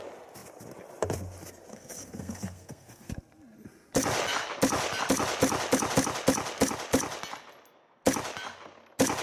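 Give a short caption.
WWSD2020 AR-15-type rifle in 5.56 NATO firing rapidly in semi-automatic.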